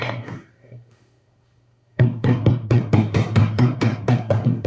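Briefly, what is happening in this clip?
Hand-tool work on the band saw's metal gear housing: three runs of rapid, evenly repeated scraping strokes.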